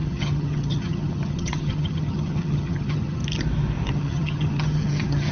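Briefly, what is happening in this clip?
Close-up chewing and mouth sounds of a person eating an acai bowl with a plastic spoon: a scatter of short wet clicks and smacks, over a steady low room hum.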